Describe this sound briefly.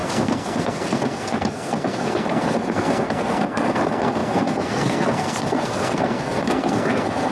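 Alpine slide sled running fast down its track, with a loud, steady rattling rumble from the wheels and track.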